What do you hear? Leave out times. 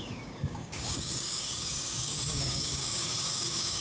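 High-speed dental drill whining as it cuts the upper front teeth.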